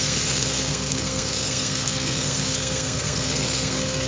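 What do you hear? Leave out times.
Dosa batter sizzling and hissing on a hot cast-iron tawa as it is ladled on and spread.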